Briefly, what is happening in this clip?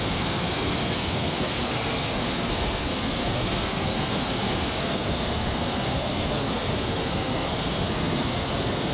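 Steady rush of a large flow of water pouring over a metal grate and chute, an even, unbroken noise.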